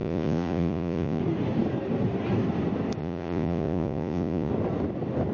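Three-phase MEMU electric train running at speed, a loud steady rumble of wheels on rail and rushing air, heard from the open coach door.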